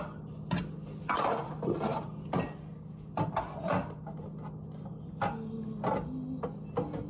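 Irregular plastic clicks and knocks from handling a K-cup coffee maker as the lid of its water reservoir is put back on, with two louder knocks in the first three seconds. A low steady hum runs underneath.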